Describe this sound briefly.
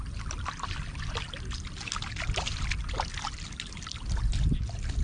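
A hooked fish splashing at the water surface as it is played on a long fishing pole.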